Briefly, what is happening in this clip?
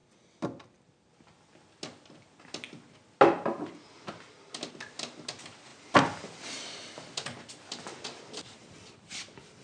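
Knocks and clatter of hard objects being handled.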